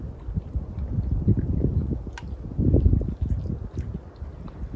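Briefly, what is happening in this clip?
Wind buffeting the microphone outdoors: a low, uneven rumble that swells and fades in gusts, with a few faint clicks.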